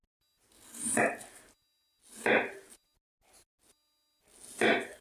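Kitchen knife cutting peeled apple into small pieces on a wooden cutting board: three cuts, each a short slicing sound that ends in a sharp tap of the blade on the board.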